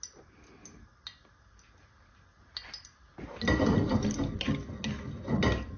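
Cumin seeds frying in hot oil, giving scattered faint pops. About three seconds in, a ladle is stirred and scraped around the aluminium pan, which is louder and continues for a couple of seconds.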